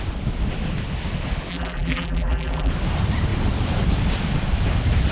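Wind buffeting the microphone in a low, steady rumble, with water swishing along the hull of a sailboat under sail and a few soft swells of splash.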